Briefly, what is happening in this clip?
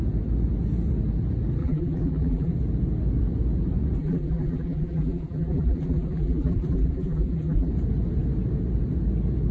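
Airbus A320 airliner in flight heard from inside the cabin: a loud, steady low rumble of engines and airflow that holds even throughout.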